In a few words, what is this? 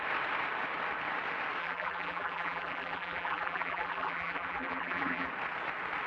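audience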